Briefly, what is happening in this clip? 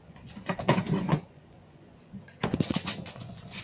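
Small plastic Lego pieces being handled and pressed together on a tabletop: scattered clicks and short clattering bursts, several of them bunched in quick clusters.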